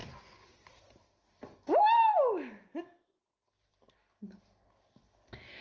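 A person's voice: one long wordless call about two seconds in that glides up and falls back, then a short vocal sound, with a brief rustle of movement at the start.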